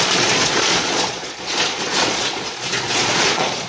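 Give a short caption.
Wrapping paper rustling and crinkling as a present is unwrapped by hand.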